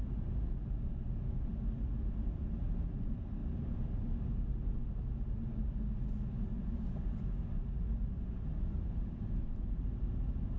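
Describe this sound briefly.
In-cabin driving noise of a 2007 Dodge Charger in slow city traffic: a steady low rumble of engine and tyres on the road.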